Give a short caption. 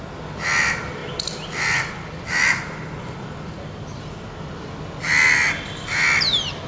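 Indian grey hornbill giving short, harsh calls in bouts.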